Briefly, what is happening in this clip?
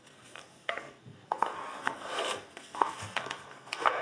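Packaging being handled.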